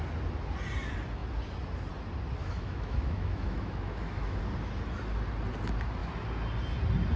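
Steady low outdoor rumble, with one short, harsh animal call about half a second in.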